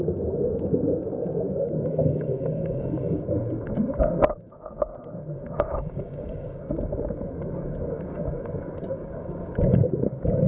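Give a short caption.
Scuba diver's breathing through the regulator, muffled underwater through the camera housing: a continuous low rumbling of exhaled bubbles, with a few brief high hisses.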